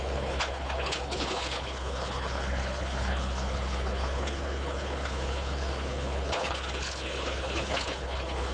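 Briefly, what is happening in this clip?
Small excavator's engine running steadily, heard from inside the cab, as its steel bucket scrapes and breaks out chunks of asphalt pavement, with sharp cracks and scrapes several times.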